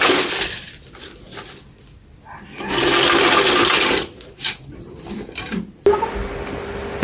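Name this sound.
twigs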